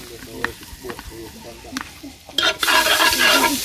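Butter sizzling in a hot pot over a wood fire as it is stirred, with a few light clicks of the spoon against the pot. The sizzling is faint at first and gets suddenly much louder about two and a half seconds in.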